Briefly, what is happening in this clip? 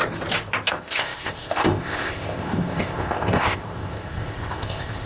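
Scattered clicks, knocks and scrapes of wire being pulled through a car's trunk lid and a small ratchet wrench being worked on a nut at a wiring connection.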